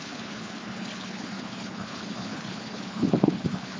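Outdoor ambience in light rain: an even hiss with a steady low hum underneath, and a short cluster of louder low knocks a little after three seconds in.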